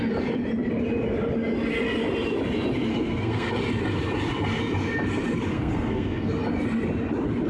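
Freight cars of a long double-stack container train rolling past at speed: steady wheel-on-rail rumble with some clickety-clack and a steady droning tone underneath.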